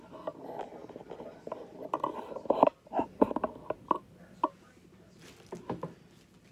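Handling noise as craft supplies are moved and set down on a plastic-covered table: a quick run of irregular knocks, taps and crinkles that thins out to a few isolated ones near the end.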